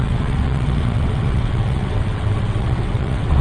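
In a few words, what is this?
fire engine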